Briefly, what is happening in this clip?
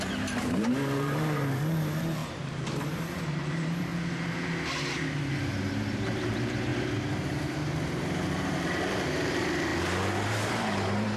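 Off-road 4x4 engines revving under load as the vehicles push through deep mud, the pitch repeatedly rising and falling with the throttle.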